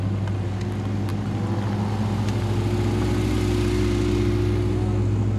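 A car engine idling steadily, with a strong, even low hum.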